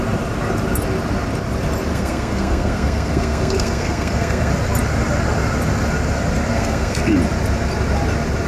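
Steady low background rumble of an open-air gathering sitting in silence, with a few faint clicks and a short sliding sound about seven seconds in.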